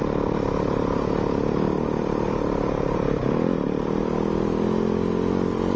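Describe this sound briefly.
Four-stroke trail motorcycle engine running under way.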